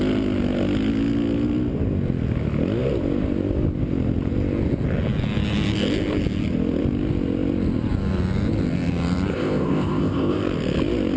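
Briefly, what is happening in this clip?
Motocross dirt bike engine revving up and down as it is ridden hard, heard through a helmet-mounted GoPro.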